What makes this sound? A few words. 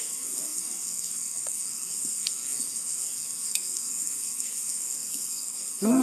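crickets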